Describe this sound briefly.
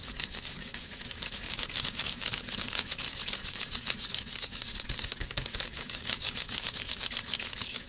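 A stick of red pastel rubbed rapidly back and forth over a sheet of paper, making a steady dry scratching.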